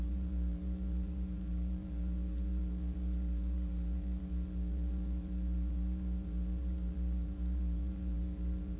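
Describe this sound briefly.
Steady electrical mains hum with a faint high whine and hiss.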